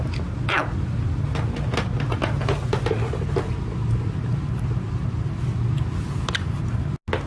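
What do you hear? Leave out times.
Small plastic toy figures tapped and set down on a wooden floor by hand, a scatter of light clicks, over a steady low rumble.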